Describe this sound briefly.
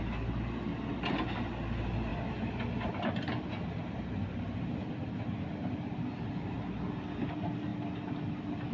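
JCB 3DX backhoe loader's diesel engine running steadily while working.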